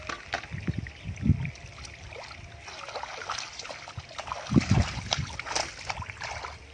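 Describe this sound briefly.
Shallow muddy water splashing and squelching in scattered bursts as a person moves barefoot through a drained mud pool, with a few dull thuds of feet and mud.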